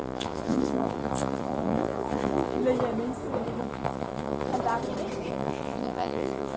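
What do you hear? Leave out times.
Indistinct chatter of people talking near the microphone, with the faint hoofbeats of a horse cantering on a sand arena under it.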